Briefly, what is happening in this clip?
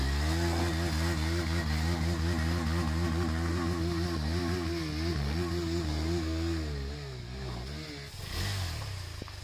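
KTM 390 Adventure's single-cylinder engine revving up and down again and again under load as the bike struggles up a steep, slippery dirt climb, the rear tyre slipping for grip.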